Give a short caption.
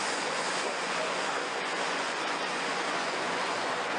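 Demolition excavators at work: diesel engines running under a continuous clatter and grinding of concrete rubble being crushed and falling.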